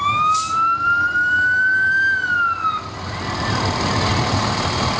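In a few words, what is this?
siren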